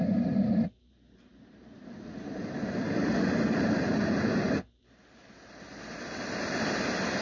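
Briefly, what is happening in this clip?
Letsfit sleep sound machine playing its built-in soothing noise sounds, skipped from track to track. Three different steady noise sounds play in turn, each cut off suddenly.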